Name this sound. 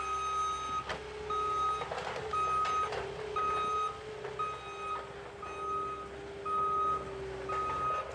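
track loader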